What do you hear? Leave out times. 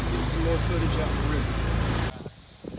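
Side-by-side utility vehicle driving a rough dirt trail, heard from inside the cab as a steady, loud engine and road rumble.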